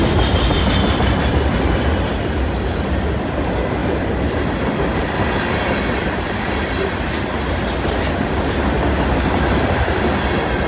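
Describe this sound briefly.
CSX freight train passing close by, led by an EMD SD40-2 and a GE ES44AC-H diesel locomotive.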